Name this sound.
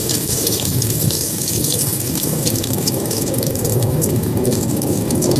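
draining water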